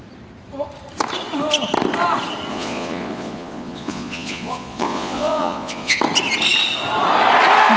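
Tennis ball bounced on a hard court before a serve, then sharp racquet strikes on the ball through a rally, with short vocal calls between the shots. Crowd noise swells into cheering near the end.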